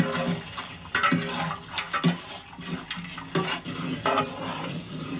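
Wet, sloshing liquid sounds from a curd-and-spice mutton mixture in a cooking pot, with irregular short clicks and splashes.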